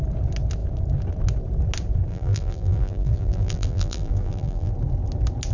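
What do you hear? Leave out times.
Wood fire crackling in a wood stove, with irregular sharp pops and snaps, over a steady low rumble of blizzard wind.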